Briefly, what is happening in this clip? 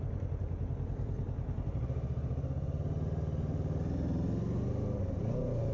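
Kawasaki Ninja 650's parallel-twin engine running as the motorcycle rides at low speed.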